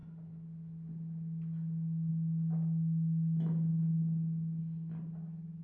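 A steady low pure tone that swells to its loudest around the middle and then fades, with a few faint clicks of vessels being handled on the altar.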